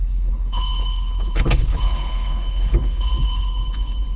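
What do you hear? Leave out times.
Low steady rumble inside a car cabin.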